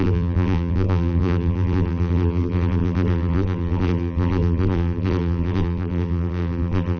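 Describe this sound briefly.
Empty steel mining hopper wagons rolling past close by: a steady rumble, with the wheels clicking and knocking over the rail joints.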